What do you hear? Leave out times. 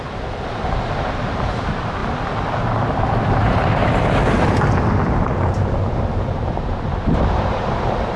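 A pickup truck drives past on a gravel road.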